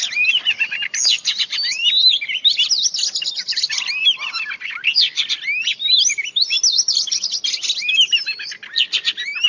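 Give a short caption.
Oriental magpie-robins, a female and a young bird, singing: a rapid, continuous run of varied whistles and chirps.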